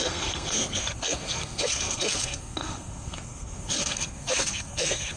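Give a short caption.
Ferrocerium rod struck repeatedly with a metal striker.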